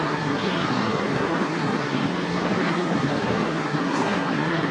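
Steady city street traffic noise from motorbikes and cars.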